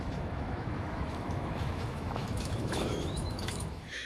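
Outdoor ambience: a steady low rumble with faint footsteps on pavement, and a brief faint high whistle a little before three seconds in.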